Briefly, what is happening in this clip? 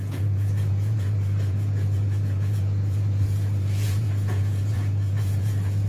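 A steady low hum, with a few sharp taps and knocks from rolling icing being worked by hand and rolling pin on a countertop.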